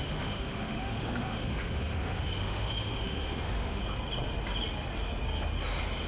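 Crickets chirping in a steady chorus, with pulses repeating at an even pace over a low background rumble. There is a brief rustle-like noise near the end.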